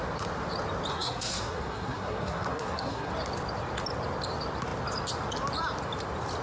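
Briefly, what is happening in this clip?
Basketball court sounds: a ball bouncing now and then in scattered sharp knocks, with a couple of brief squeaks, over steady background noise.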